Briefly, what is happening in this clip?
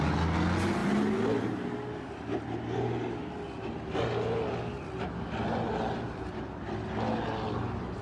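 Heavy truck's diesel engine running steadily.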